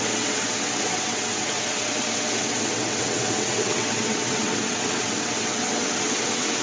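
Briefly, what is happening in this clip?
Electric marble floor polishing machine running steadily, its motor and rotating head making a loud, even hum and whine as it works over a marble tile floor.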